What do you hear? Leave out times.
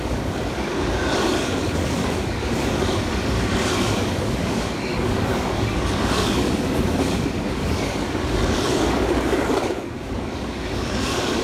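Train rolling along the track, its wheels clicking rhythmically over rail joints.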